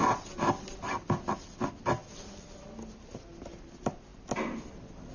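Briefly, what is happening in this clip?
Embroidery thread drawn through cloth stretched in a hoop.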